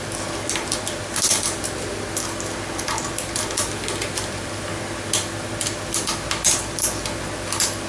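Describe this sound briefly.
Small metallic clicks and scrapes of a hook pick working the wafers of a Bricard Bloctout wafer cylinder held under a tension wrench, coming irregularly in short clusters.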